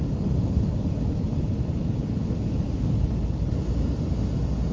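Steady low rumble of sea wind on the microphone mixed with surf breaking on the beach, even throughout with no single wave standing out.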